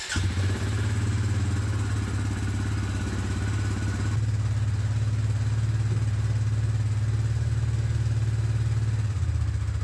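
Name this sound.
ATV engine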